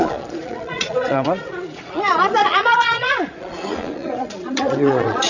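Several people talking over one another in chatter, with one higher voice calling out about halfway.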